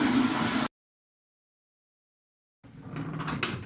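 Handling noise from a camera being gripped close to the microphone: a loud rushing rumble that cuts off abruptly about a second in. After about two seconds of dead silence at an edit, rustling and bumping handling noise builds up near the end.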